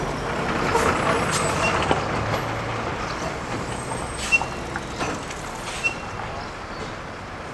Berlin: Vermessungspunkt Maybachufer / Bürknerstraße - Klangvermessung Kreuzkölln ::: 10.08.2011 ::: 10:51